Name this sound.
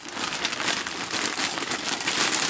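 plastic bag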